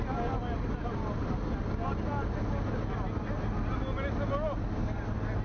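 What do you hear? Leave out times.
Steady engine drone inside a light aircraft's cabin during the climb, with several people's voices talking over it, their words lost in the noise.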